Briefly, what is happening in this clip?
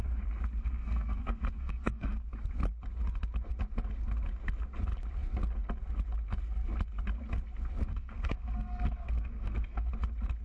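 Wind buffeting hard on a board-mounted action camera's microphone while a kitesurfing surfboard planes fast over choppy water, with water rushing and spraying past and many sharp knocks and splashes from the board hitting chop.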